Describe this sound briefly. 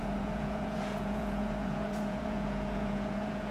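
Microwave oven running: a steady low hum with a higher held tone above it, and a few faint clicks now and then.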